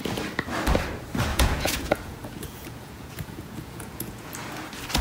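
Utility knife trimming carpet padding along a tack strip: quiet cutting and handling sounds with scattered light clicks and a few soft knocks.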